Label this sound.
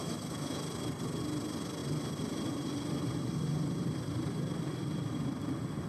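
lathe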